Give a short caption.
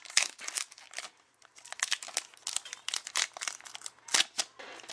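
Foil wrapper of a Pokémon trading-card booster pack crinkling and tearing as it is opened by hand, with a run of irregular sharp crackles.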